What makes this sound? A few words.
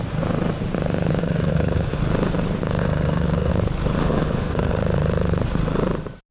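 cat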